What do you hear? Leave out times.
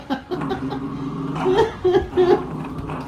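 Two dogs, a Labrador and a small terrier, growling in play during a tug-of-war over a toy, with a rough, choppy growl that keeps going.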